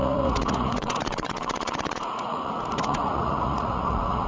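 Road and engine noise of a car being driven, with an engine tone falling in pitch in the first half second and a rapid rattling from about half a second to two seconds in.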